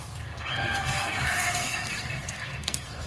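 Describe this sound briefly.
A rooster crowing faintly in the background.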